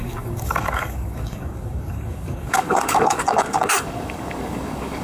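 A quick run of crunchy, wet biting and mouth noises, about two seconds in and lasting just over a second, as a man bites roast beef off the bone.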